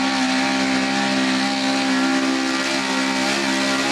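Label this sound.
truck engine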